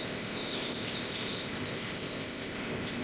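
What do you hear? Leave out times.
Hot rendered pork fat draining in a thin trickle from a roasting tin into a ceramic ramekin, with a steady crackling sizzle from the hot fat.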